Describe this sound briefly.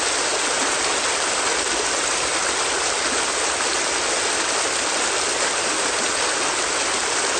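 Flowing water running steadily and evenly, with no breaks or separate splashes and little deep rumble.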